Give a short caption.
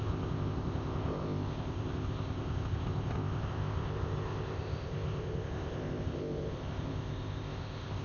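Idling engines of motorcycles and a bus in stalled traffic: a loud, steady low rumble.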